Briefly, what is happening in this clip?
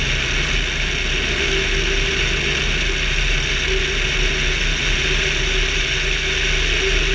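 Steady in-flight noise of a motorglider heard from a wing-mounted camera: rushing airflow over the wing with a constant low engine and propeller drone beneath it.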